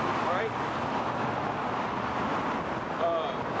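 Steady road-traffic noise, an even rushing of vehicles on the street, with brief snatches of a voice underneath.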